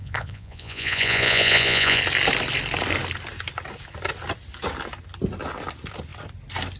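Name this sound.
rustling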